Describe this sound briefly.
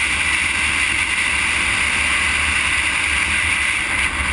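Steady rush of wind and tyre-on-asphalt noise on a moving camera's microphone, with a constant low rumble underneath.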